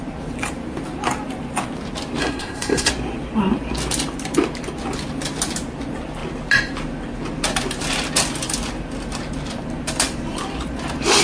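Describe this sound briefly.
Close-up chewing and biting of chicken wings and crisp salad, with scattered sharp crunches and mouth clicks.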